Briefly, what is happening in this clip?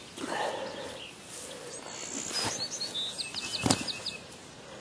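Rustling and scuffing in dry grass as a dead hog is rolled over and handled.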